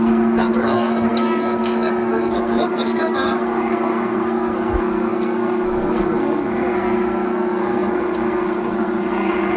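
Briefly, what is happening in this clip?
A steady low two-tone hum, with a few faint scattered clicks.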